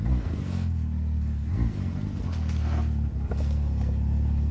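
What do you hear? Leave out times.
Off-road vehicle engine idling steadily.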